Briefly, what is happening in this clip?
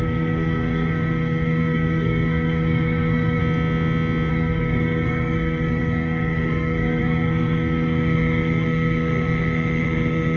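Cabin noise of an Airbus A321-231 climbing after takeoff: the IAE V2500 turbofans' steady drone and the rush of air past the fuselage, with several tones held unchanged throughout.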